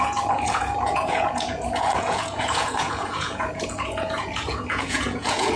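Close-up eating sounds: fried chicken being bitten and chewed with wet smacking and crackling clicks, mixed with the rustle of the cardboard food box being handled.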